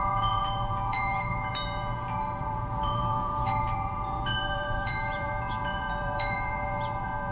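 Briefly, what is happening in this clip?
Wind chime ringing.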